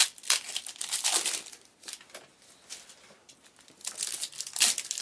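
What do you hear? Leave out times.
Foil trading-card pack wrappers crinkling and tearing as packs of Panini Select basketball cards are ripped open, in repeated crackly bursts with short pauses between.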